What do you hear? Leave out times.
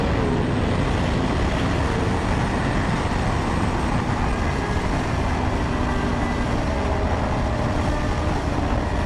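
Wind noise on the rider's microphone while riding a 2024 Yamaha R1 at a steady pace, the bike's inline-four engine running underneath with its pitch drifting slowly up and down.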